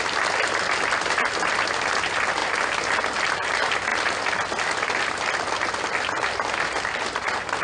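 Audience applauding: many people clapping together in a dense, steady patter that eases off slightly near the end.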